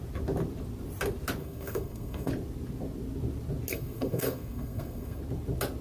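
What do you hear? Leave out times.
Scattered light clicks and taps from a sheet-metal bezel bracket and its screw being handled and pushed into place against a dispenser housing. The clicks are irregular.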